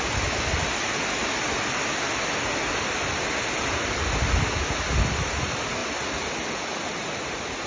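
Water rushing down a concrete reservoir spillway channel, a steady white-water rush that grows a little fainter over the second half. There are a couple of low thumps about halfway through.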